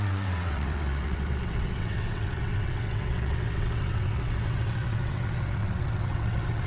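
MerCruiser sterndrive boat engine running out of the water, cooled by a garden hose on flushing muffs. Its pitch drops back from a rev during the first second, then it holds a steady idle.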